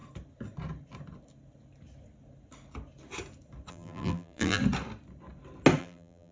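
Knife blade scraping and tapping on a plastic chopping board as mullet roe is scraped out of its membrane: a run of short scrapes and knocks, with one sharp knock a little after five and a half seconds in.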